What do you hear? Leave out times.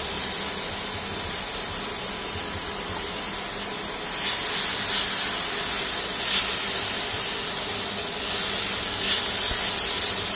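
Grated coconut dry-frying in a pan, stirred with a silicone spatula: a steady hiss.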